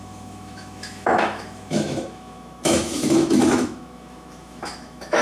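Kitchen clatter of a metal spoon against steel pots and a pot lid: several separate clinks and knocks, with a longer stretch of scraping and clattering about halfway. Near the end come a couple of clinks at a glass salt jar.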